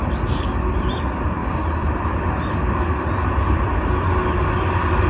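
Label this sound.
train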